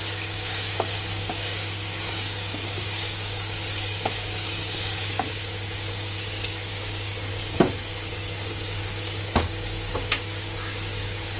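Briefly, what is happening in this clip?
Sliced onions sizzling in hot oil in a frying pan while being stirred with a wooden spatula, with a few sharp clicks of the spatula against the pan.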